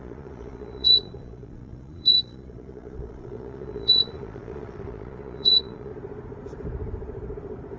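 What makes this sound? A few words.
tower fan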